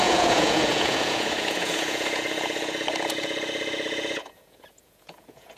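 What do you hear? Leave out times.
Pro Stock drag-racing motorcycle engine winding down with falling pitch as the bike slows.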